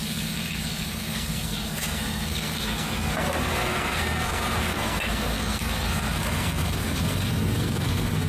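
Vegetable soup boiling hard in an aluminium pot, bubbling steadily, with a few light clicks. Near the end a ladle stirs through the pot and the sound grows louder.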